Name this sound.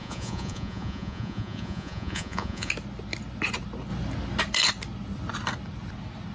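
packaging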